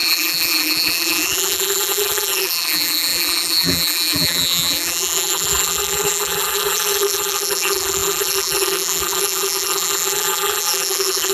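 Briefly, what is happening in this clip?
Dremel rotary tool running at a steady high whine as its bit carves wood.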